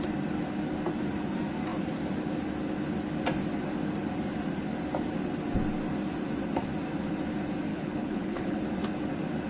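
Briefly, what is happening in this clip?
Steady hum of a kitchen fan running under the cooking.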